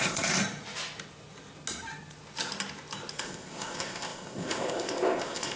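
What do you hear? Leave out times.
Clinks and clicks of metal parts being handled on an antique Singer sewing machine head.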